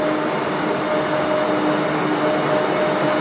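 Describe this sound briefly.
ÖBB class 1144 electric locomotive running in along the station track at the head of a double-headed train, growing steadily louder as it draws close. Its noise carries a steady two-note electric hum.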